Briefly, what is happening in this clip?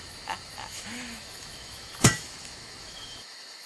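Steady high trilling of insects such as crickets.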